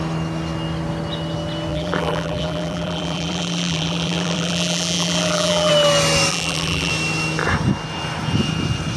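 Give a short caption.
Freewing 64mm MiG-15 model jet's electric ducted fan whining as it flies.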